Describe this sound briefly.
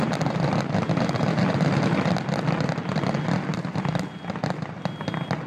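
Aerial fireworks finale.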